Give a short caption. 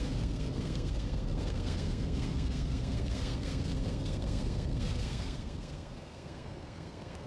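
Tropical-storm rain and wind beating on a moving car, heard from inside the car, with many small rain hits over a low road rumble.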